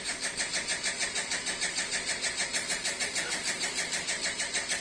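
Hero Duet scooter's single-cylinder engine running at a steady idle, an even pulse of about seven beats a second.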